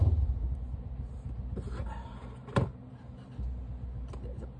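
Handling of a small plastic mobile phone and its battery: a brief rustle about two seconds in, then a sharp plastic click a little under three seconds in, over a steady low rumble.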